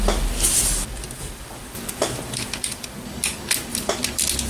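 Light clicks and taps of small plastic RC-kit parts and a hand driver as a screw pin is turned in to join a rear upright to a lower suspension arm. The clicks start a little before halfway and come faster near the end.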